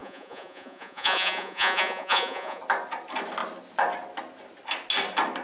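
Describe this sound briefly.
Steel 15/16 wrenches clinking and clanking against the bolt and cast-iron frame of a 14-inch Ridgid band saw as the bolt holding the upper arm is worked loose in short strokes.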